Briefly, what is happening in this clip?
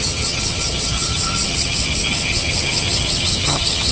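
A steady, high-pitched chorus of insects with a fine, rapid pulse, over the low rumble of a bicycle being ridden.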